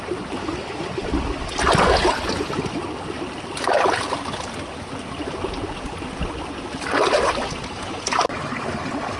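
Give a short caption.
Water trickling steadily.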